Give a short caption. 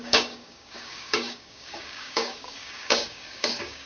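A spatula knocking and scraping against a wok while noodles are stir-fried.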